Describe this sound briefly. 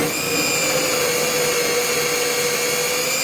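Festool cordless drill running, boring a hole up through a wooden frame.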